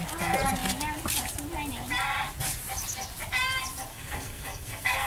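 Indistinct voices of people talking off-mic in short bursts, over the low rumble of wind on the microphone.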